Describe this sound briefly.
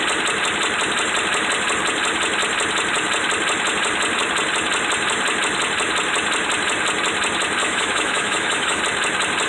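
Dodge Ram 5.7 Hemi V8 idling steadily with a constant fast knock, the sign of worn connecting-rod and crankshaft bearings.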